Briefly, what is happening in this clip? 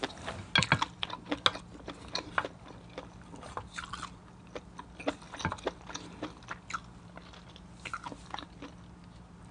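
Close-up chewing and mouth sounds of a person eating seafood and rice with fish-egg sauce: many short wet clicks.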